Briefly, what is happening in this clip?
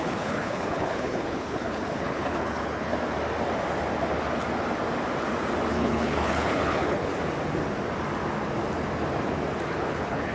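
Road traffic passing over a concrete road bridge overhead: a continuous rumble and hiss that swells and fades.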